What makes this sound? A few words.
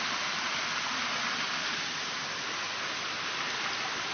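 river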